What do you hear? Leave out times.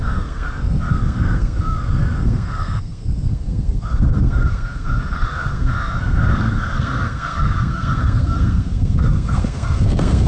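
Crows cawing in repeated series over a low, uneven rumble.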